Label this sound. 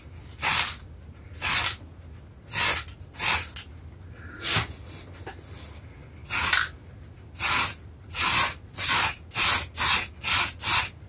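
spray can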